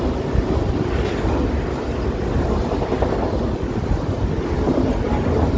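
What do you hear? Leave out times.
Freight train's container wagons rolling past at speed: a steady rumble and rush of steel wheels on rail.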